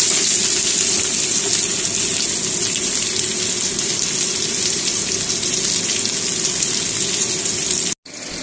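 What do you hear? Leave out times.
Pointed gourd pieces sizzling in hot oil in a steel karai, a steady hiss.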